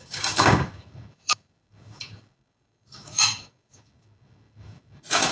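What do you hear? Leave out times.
Metal spoon scraping and tapping against a ceramic bowl as dough balls are rolled in a sugar coating.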